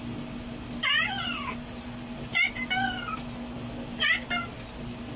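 Domestic cat meowing: about four short calls, each rising and falling in pitch, a second or so apart.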